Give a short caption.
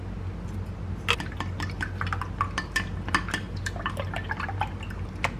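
Eggs cracked into a glass bowl and beaten with quick clinking strokes.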